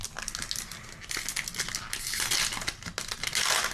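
A 2021 Panini Prizm Draft Picks trading-card pack wrapper crinkling as hands tear it open. Louder crackles come about two and a half seconds in and again near the end.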